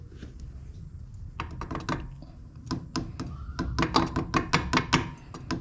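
Short metallic taps from a hammer on a socket used as a seal driver, knocking an oil seal into a motorcycle clutch slave cylinder housing. A few scattered taps come first, then a quick run of taps about four seconds in.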